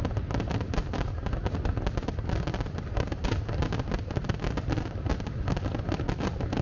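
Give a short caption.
Aerial fireworks display going off in a dense, unbroken barrage of deep bangs.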